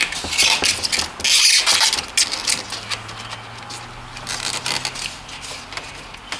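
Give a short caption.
Refrigerator wiring being pushed and tucked into place by hand against foam insulation and plastic behind the evaporator.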